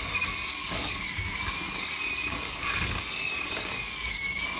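Electric hand mixer with spiral dough hooks running through challah dough in a stainless-steel bowl: a steady motor whine that wavers slightly in pitch, with a few light clicks.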